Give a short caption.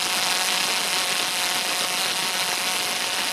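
Camera drone's rotors whirring in flight.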